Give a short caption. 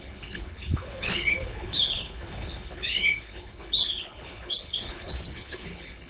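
Canaries singing: fast trills and strings of repeated high chirping notes, in bursts with short pauses. Now and then come the splash and flutter of wings as birds bathe in a shallow water dish.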